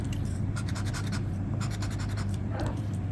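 Scratch-off lottery card being scraped with a hand-held scraper: quick, repeated short scraping strokes over the card's coating, with a steady low hum beneath.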